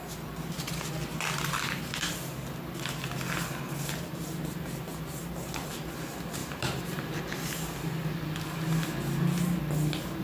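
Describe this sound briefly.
A sheet of paper being folded by hand on a tabletop: short rustling swishes and scrapes as the folds are pressed and creased flat.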